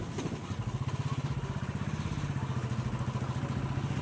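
Royal Enfield Bullet single-cylinder motorcycle engine running steadily under way, with an even, pulsing beat that settles in about a second in.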